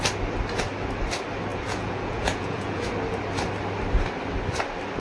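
Towel slapping and rubbing against long wet hair as it is dried: a string of sharp crisp slaps, roughly two a second, over a steady low hum.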